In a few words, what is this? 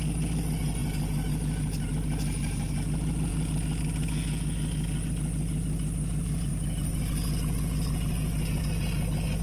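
car engine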